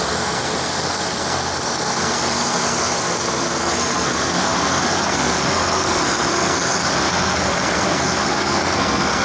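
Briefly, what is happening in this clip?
Tractor-PTO-driven thresher running steadily as dry mustard stalks are fed into its drum, over the tractor engine's low hum.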